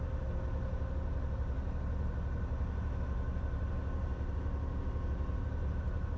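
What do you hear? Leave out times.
Semi truck driving at a steady speed.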